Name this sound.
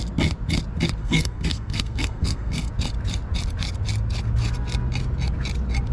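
fish scaler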